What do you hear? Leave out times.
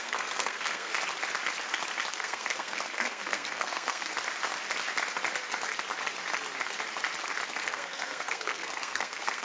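Audience applauding: dense, steady clapping that holds throughout, with a few voices calling out over it.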